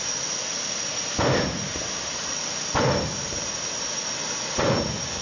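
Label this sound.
jet engine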